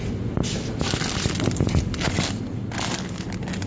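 Close rustling and crinkling, like plastic or clothing being handled near the microphone, with scattered small clicks; it is densest from about one to two and a half seconds in.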